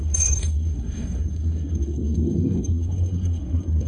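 A small metal part clinks once with a short bright ring about half a second in, followed by quieter handling sounds over a steady low hum.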